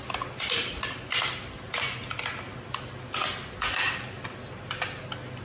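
A metal spoon scraping and knocking inside a blender jug as thick sauce is worked out of it onto pasta: an irregular run of sharp clicks and taps, over a low steady hum.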